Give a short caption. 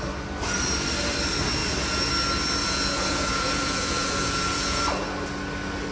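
Steady mechanical whir with thin, high whining tones.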